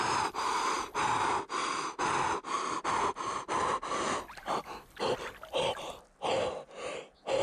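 A man gasping hard in ice-cold pond water: the involuntary cold-shock breathing of sudden immersion. About two deep breaths a second at first, turning into quicker, shorter gasps about four seconds in.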